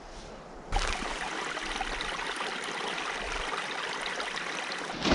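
Small stream running over rocks, a steady rush of water that begins abruptly about half a second in. Louder irregular knocks and crunches come in near the end.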